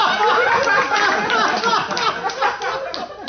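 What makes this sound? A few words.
audience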